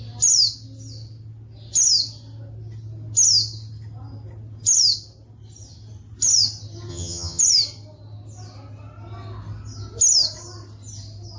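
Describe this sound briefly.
Female white-eye (pleci) calling.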